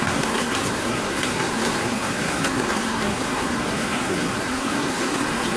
rain and thunder from outdoor break area
Rain and thunder recorded at an outdoor break area outside a workplace
thunder, patio, ambience, work, outdoor, field-recording, weather, rain, nature